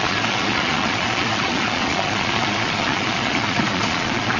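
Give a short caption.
Whole chicken deep-frying in coconut oil, the hot oil sizzling and bubbling vigorously in a steady crackling hiss.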